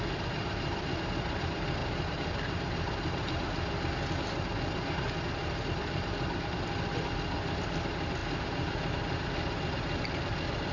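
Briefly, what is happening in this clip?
British Rail Class 50 diesel locomotive, its English Electric V16 engine running with a steady drone as it moves slowly past and draws away.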